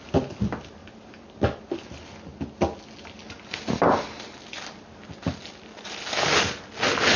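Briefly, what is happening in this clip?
A knife cutting a block of modelling chocolate, with a few light knocks and clicks.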